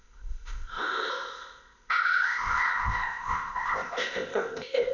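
People gasping and then shrieking with excitement: a short rising gasp about a second in, then from about two seconds in a long, high-pitched excited cry, breaking into lower, choppier excited voices near the end.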